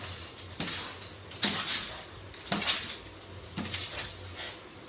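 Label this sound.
dog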